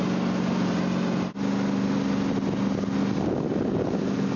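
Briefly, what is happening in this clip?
Fiberglass jet boat's inboard engine running steadily under way, with a steady rush of wind and water.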